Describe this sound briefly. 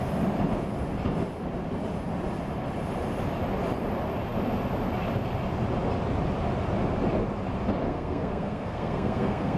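Moscow-2020 (81-775/776/777) metro train running between stations, heard inside the car: a steady loud rumble of wheels and running gear with a few brief knocks.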